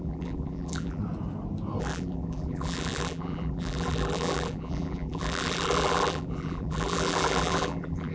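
A person breathing out hard through the mouth, about five strong breaths in a row around the middle, after a few quiet chewing clicks: the breathing of someone with a mouthful of food that is too hot, here hot grits.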